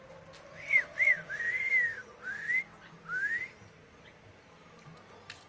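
A short run of clear whistled notes: two quick arching notes, a longer arched note, then two rising glides, lasting about three seconds.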